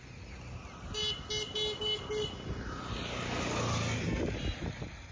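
A road vehicle's horn toots five short, quick times, then a motor vehicle passes close by, its sound swelling and fading away.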